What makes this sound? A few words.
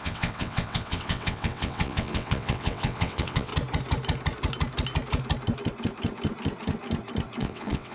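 diesel engine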